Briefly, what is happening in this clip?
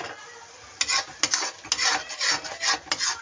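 Slotted metal spoon stirring and scraping a thick tomato-onion masala with freshly added ground spices around a metal kadai.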